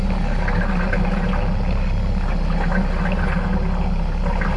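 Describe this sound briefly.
Steady low motor hum from mini-sub underwater scooters, recorded underwater and muffled, with irregular bubbling from the air streaming out of the riders' helmets.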